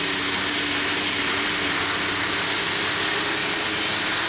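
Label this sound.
pulling tractor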